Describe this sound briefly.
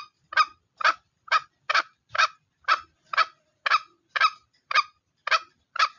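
Green junglefowl calls played as a hunting lure.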